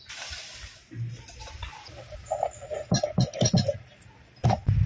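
Rustling, then a series of sharp knocks and taps as cooking ingredients (bottles, a jar, chicken in a plastic bag) are handled on a table, over a steady high insect chirr.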